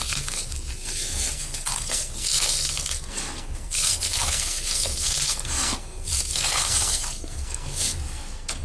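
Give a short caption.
Dry, dusty sand being crushed and crumbled by hand and pushed through a round cup mould, giving a run of uneven gritty crunches and rustles of falling grains.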